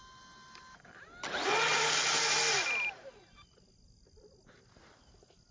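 Electric motor and propeller of an FMS Cessna 182 RC model plane run up in reverse thrust to brake the landing rollout. A loud whine with a rush of propeller air climbs, holds for about a second and a half, then winds down.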